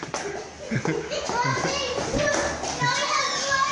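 Several young children shouting and squealing excitedly, voices overlapping, growing louder from about a second in.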